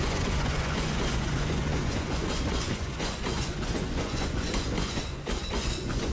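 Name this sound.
train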